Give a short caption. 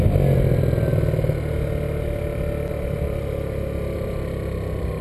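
Motor scooter's engine running while riding, its pitch wavering with the throttle.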